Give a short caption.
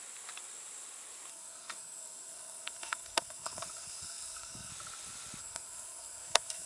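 Steady high-pitched chirring of insects in the summer grass, with a few sharp clicks.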